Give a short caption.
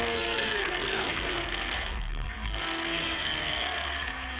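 600 cc racing motorcycle engine at race pace.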